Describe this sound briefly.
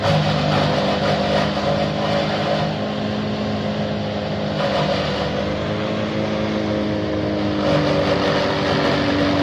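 Bandit wood chipper running at working speed while branches are fed in and chipped. Its engine note sags under the load of chipping.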